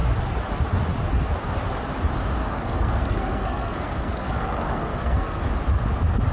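Outdoor city ambience: uneven wind rumble on the microphone over a steady wash of distant road traffic, getting gustier near the end.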